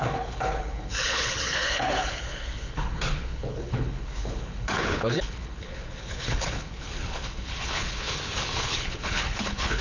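Kitchen handling sounds: utensils and dishes clattering and scraping, with two sharp knocks about five seconds in.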